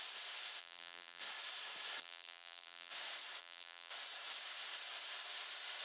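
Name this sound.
steam locomotive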